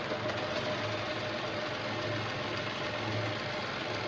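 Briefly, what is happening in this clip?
Toyota 4-ton forklift engine idling steadily.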